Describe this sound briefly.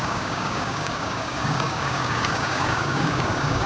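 Motorcycle engines and street traffic running steadily on rain-soaked roads, with tyres swishing through standing water.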